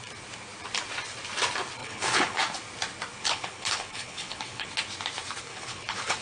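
Paper and marker handling: sheets being picked up and shuffled, and a marker scratching on them. This makes an irregular run of short scratchy rustles, loudest about two to two and a half seconds in.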